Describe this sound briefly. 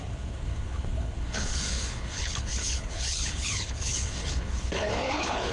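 Fishing tackle being handled.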